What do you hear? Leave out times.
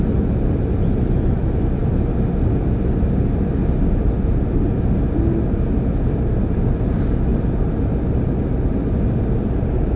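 Steady low rumble of a car's tyres and engine at motorway speed, heard from inside the cabin.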